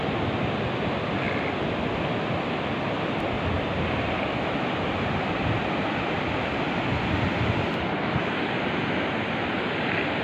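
Steady ocean surf breaking on the beach, with wind buffeting the microphone.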